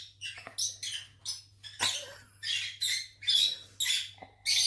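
Pet parrots calling over and over, a run of short, shrill, high-pitched chirps and squawks about two or three a second.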